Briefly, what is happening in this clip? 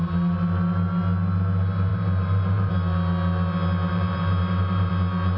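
DJI Phantom quadcopter's four electric motors and propellers running steadily in flight, heard up close from the camera mounted on the drone: a loud hum with a higher motor whine that shifts slightly in pitch.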